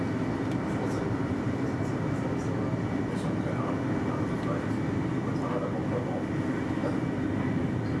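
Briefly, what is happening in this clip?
Intercity train running at speed, heard from inside the driver's cab: a steady low rumble of wheels on rail, with light high ticks now and then.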